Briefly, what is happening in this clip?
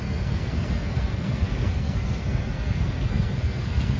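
Steady low rumble of a train running by, with no distinct horn or clear wheel clatter.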